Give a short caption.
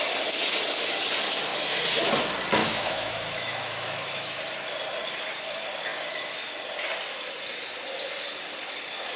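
Water running from a salon shampoo-basin tap and splashing over hair during a rinse.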